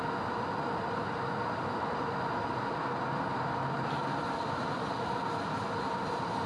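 Steady background hum and rush of ambient noise with faint steady tones and no distinct events.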